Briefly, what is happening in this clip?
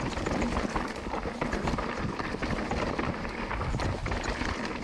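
Electric mountain bike riding down a rocky dirt trail: continuous crunching and rattling of tyres and bike over stones, with many small knocks, and a low rumble of wind on the microphone.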